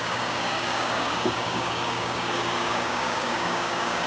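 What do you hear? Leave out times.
Hushtone upright vacuum running on its low power setting, vacuuming olefin carpet; its motor hum wavers slightly in pitch as it works. A few sharp knocks sound over it.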